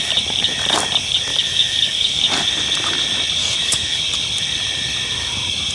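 Night insects chirring in a steady, high, even chorus, with a few faint knocks about a half, two and three and a half seconds in.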